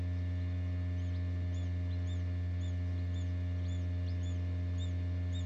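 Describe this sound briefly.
Newly hatched bobwhite quail chick peeping.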